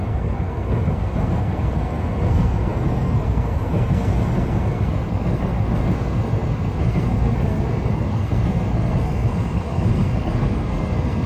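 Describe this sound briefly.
Shinkansen bullet train running past on the elevated viaduct.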